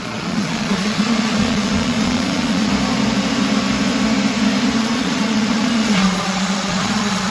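A full gate of 65cc two-stroke motocross bikes revving together on the start line, a dense steady engine drone. It gets louder about a second in and dips briefly near the end.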